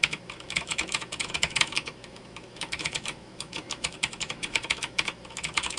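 Computer keyboard typing: faint, quick runs of keystrokes with a short pause near the middle.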